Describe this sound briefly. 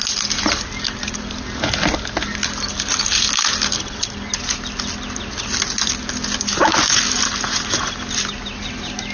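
Dry orchid leaf sheaths and dead flower stalks being pulled and torn away by hand, giving scattered crackling and rustling.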